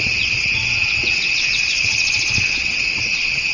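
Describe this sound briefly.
A steady, high-pitched drone of forest insects, holding one shrill, unchanging tone, with a few faint low knocks now and then.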